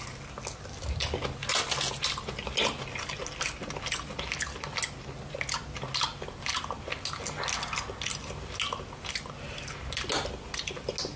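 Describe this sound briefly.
A person chewing a mouthful of shrimp.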